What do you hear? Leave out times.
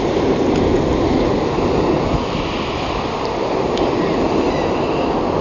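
Ocean surf breaking and washing over shoreline rocks, a steady rush of water with wind buffeting the microphone.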